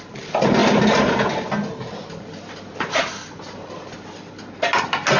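A metal baking tray slides out of a small toaster oven with a scraping rattle about half a second in. A short click follows, then a couple of sharp knocks near the end as the tray is handled and set down.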